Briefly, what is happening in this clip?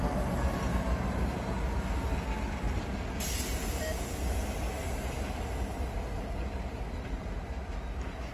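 CN diesel locomotives moving past.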